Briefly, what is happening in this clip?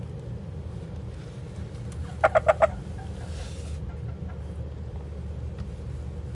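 Hen sitting on a nest of hay, calling.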